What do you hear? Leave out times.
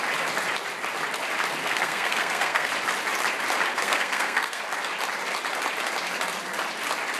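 Audience applauding: many people clapping together.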